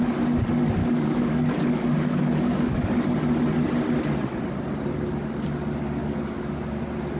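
Box fans, a Nantucket Breeze among them, running together: a steady motor hum over rushing air. Just under four and a half seconds in, the top-mounted control knob clicks and the sound drops a little quieter, as one fan is switched down.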